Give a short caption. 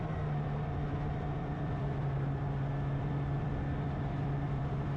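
1979 Scorpion Whip TKX 440 snowmobile's two-stroke engine running under way.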